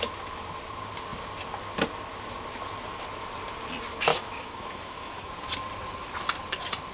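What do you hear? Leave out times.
Irregular small clicks and scratches of five-week-old Black and Tan Griffon puppies' claws and paws scrabbling as they play, over a faint steady whine.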